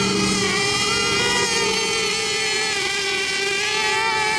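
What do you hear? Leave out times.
Several radio-controlled racing boats running flat out.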